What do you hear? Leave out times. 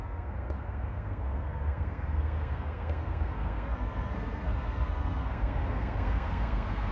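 Steady outdoor background rumble and hiss, deepest at the low end, with no single event standing out.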